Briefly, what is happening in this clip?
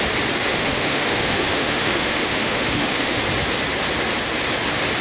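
Heavy hail and rain pelting flooded fields and standing water, a dense, steady hiss with no single impacts standing out. The stones are a little bigger than quarters.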